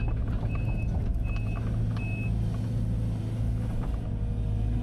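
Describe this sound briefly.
Case hydraulic excavator's diesel engine running under load, heard from inside the cab, with scattered knocks as the bucket works.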